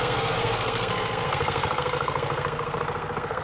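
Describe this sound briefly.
Yanmar TC14 walking tractor's single-cylinder diesel engine running steadily while it works the soil.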